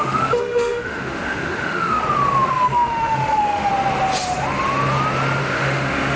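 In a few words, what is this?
police siren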